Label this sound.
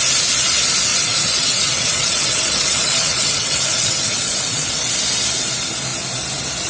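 sizzling sauce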